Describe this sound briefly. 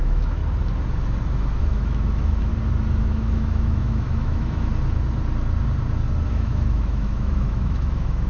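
Mercedes-Benz Actros truck's diesel engine and road noise heard inside the cab while driving at low speed, the engine note slowly rising and falling.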